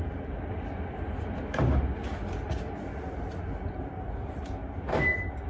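Two knocks against a car door panel: a loud one about one and a half seconds in and a lighter one near the end, over a steady low hum.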